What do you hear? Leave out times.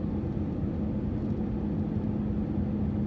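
Steady cabin noise of an easyJet jet airliner on final approach, heard from inside the cabin: a low, even rush of engine and airflow with a steady hum.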